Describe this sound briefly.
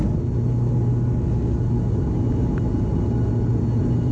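Twin-turboprop airliner's engines and propellers at take-off power, heard inside the cabin: a loud, steady low propeller drone over a rumble.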